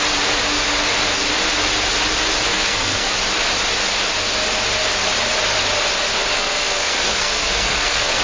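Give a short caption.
Waterfall pouring over limestone tufa ledges into a pool: a loud, steady rush of falling water.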